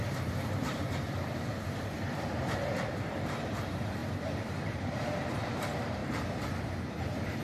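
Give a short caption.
Freight train of tank wagons rolling steadily past at close range, a continuous rumble of wheels on rail with occasional clacks as wheels pass over rail joints.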